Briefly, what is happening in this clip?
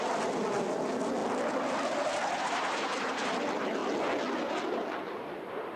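Jet noise from a Panavia Tornado's twin RB199 engines at high power as it banks through a display turn.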